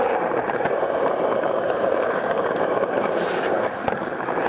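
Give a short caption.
Skateboard wheels rolling steadily over rough asphalt and concrete, with sharp clacks of boards hitting the ground scattered throughout as the skaters pop tricks and land them.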